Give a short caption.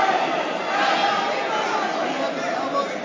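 Many overlapping voices of a crowd chattering and calling out in a large, echoing hall.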